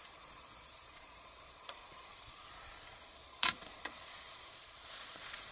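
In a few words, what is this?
camping stove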